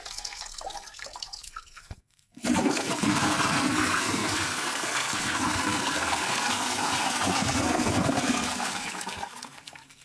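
Rushing water. It starts suddenly about two seconds in, after a brief pause, runs steadily for about seven seconds, then dies away.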